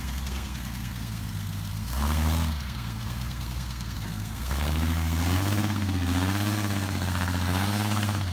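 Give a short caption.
Rock crawler buggy's engine revving up and down in repeated bursts with short dips between, under load as it climbs over boulders.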